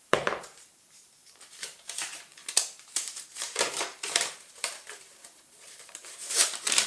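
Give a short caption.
A folded paper package leaflet being unfolded and handled: irregular rustling and crinkling of thin paper.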